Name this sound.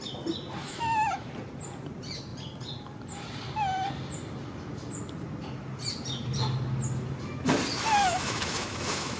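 monkey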